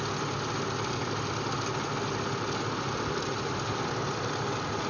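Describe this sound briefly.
A 2002 Ford Ranger's engine idling steadily under the open hood, with the air conditioning running during a refrigerant recharge.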